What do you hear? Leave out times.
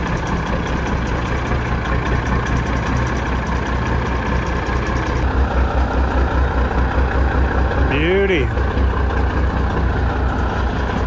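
A 1500-wheel-horsepower diesel semi truck's engine running at low revs with a steady low pulse as the truck creeps forward slowly.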